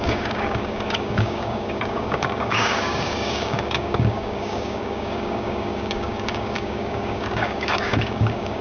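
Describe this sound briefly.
Plastic clicks and knocks from handling a vacuum cleaner's plastic body and cable, with short whirrs of a cordless screwdriver taking out the body screws.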